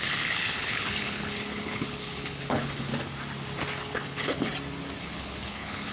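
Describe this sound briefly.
Diced onion sizzling in hot bacon fat in a stainless steel pan.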